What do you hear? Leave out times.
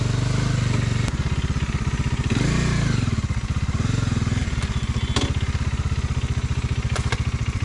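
Bajaj Dominar 400 motorcycle engine running under way off-road, its note rising and falling several times as the throttle changes.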